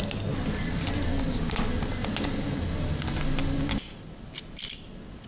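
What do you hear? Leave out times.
Small painted metal calendar parts clicking and tapping as they are handled and fitted together by hand.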